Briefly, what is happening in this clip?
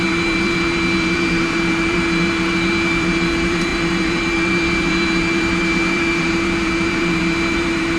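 Small forge running steadily: an even rushing noise with a constant hum.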